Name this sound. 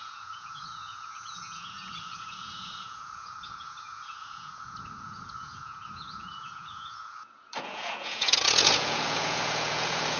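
tractor engine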